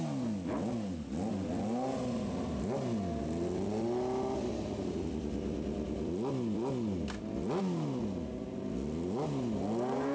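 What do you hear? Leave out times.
Superbike engines revving hard in repeated quick blips.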